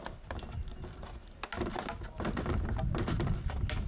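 Handling noise from a plastic measuring strip being pressed and slid into the channel of an aluminium roof-rack crossbar: a dense run of sharp clicks and taps starting about one and a half seconds in, over low rubbing and bumping.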